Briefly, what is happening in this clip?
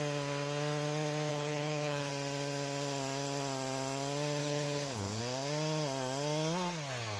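Husqvarna 372XP two-stroke chainsaw at full throttle under load, its hand-filed Oregon EXL chain cutting through a thick oak log.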